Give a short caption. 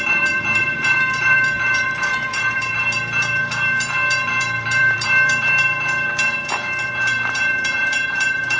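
Mechanical railroad crossing bells ringing on and on in rapid, even strokes with a steady metallic tone. The crossing is falsely activated with no train present: the island circuit is detecting something that isn't there.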